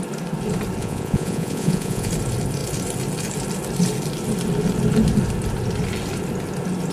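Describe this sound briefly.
Floured flounder fillets sizzling and crackling as they pan-fry in oil in a Vermicular frying pan.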